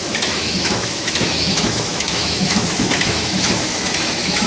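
Miehle Roland single-colour sheet-fed offset press running, printing the reflex-blue background pass: a loud, steady mechanical clatter with rapid, irregular ticks.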